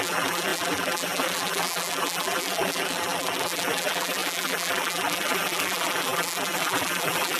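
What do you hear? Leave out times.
Mountain stream rushing steadily over boulders, an even wash of water noise with no breaks.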